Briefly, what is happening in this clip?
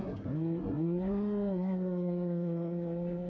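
Can-Am Maverick R's turbocharged three-cylinder engine, heard from the cockpit.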